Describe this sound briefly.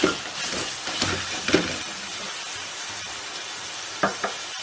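Raw chicken mince sizzling in hot oil in a metal pan, with a wooden spatula scraping and stirring through it in repeated strokes.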